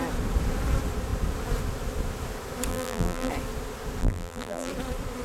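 Honeybees humming steadily around an open hive whose frames are being lifted out. A single sharp knock sounds about four seconds in.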